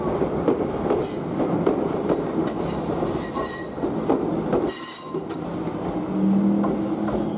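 Stainless-steel electric train passing close by, its wheels clattering over rail joints. About five seconds in the clatter drops away and a steady low hum takes over.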